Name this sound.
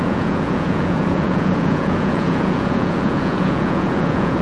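ship engine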